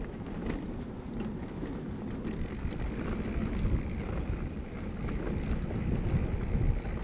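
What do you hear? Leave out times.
A mountain bike being ridden along a forest trail: tyres rolling over dirt and stones, wind buffeting the microphone, and scattered rattles and clicks from the bike.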